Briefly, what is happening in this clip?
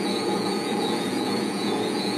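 A few short kitchen handling sounds.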